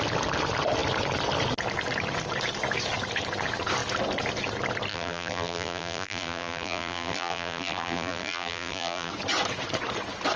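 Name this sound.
boiling curry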